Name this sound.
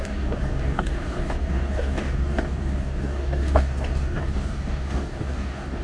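footsteps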